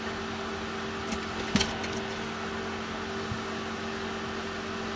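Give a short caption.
Steady mechanical hum and hiss with a low drone.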